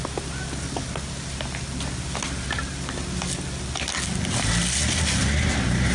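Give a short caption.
Scattered light clicks and taps of a spoon against a steel tray as white powder is sprinkled over raw potato sticks.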